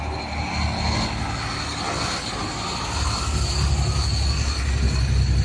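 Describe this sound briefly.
Heavy tractor truck's diesel engine running at idle, a steady low rumble.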